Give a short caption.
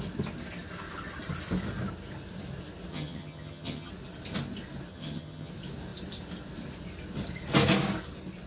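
Kitchen tap running into a stainless-steel sink.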